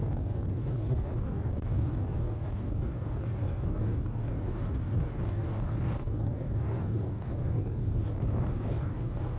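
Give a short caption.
Steady, loud low rumble picked up by an outdoor webcam microphone, unchanging in level, with no distinct calls or knocks.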